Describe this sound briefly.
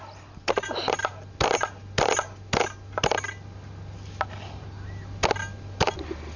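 Stone pestle crushing fresh ginger against stone.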